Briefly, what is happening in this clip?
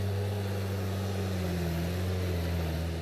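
Diesel engine of a light dump truck labouring steadily up a steep loose dirt slope.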